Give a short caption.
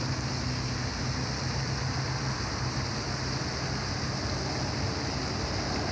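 Pond fountains spraying and splashing back onto the water, a steady hiss.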